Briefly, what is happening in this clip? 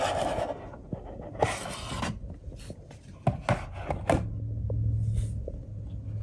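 Hands handling a gaming mouse's cardboard box and its plastic inserts: cardboard sliding and scraping.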